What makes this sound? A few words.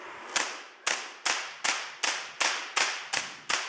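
electric spark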